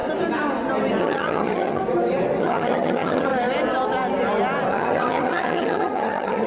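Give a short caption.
Overlapping chatter of several people talking at once, too tangled to make out any one voice.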